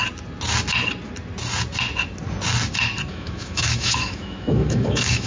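A Prestige kitchen knife slicing through a halved red onion on a cutting board. It makes a steady run of short cuts, about two a second, each ending in a tap of the blade on the board.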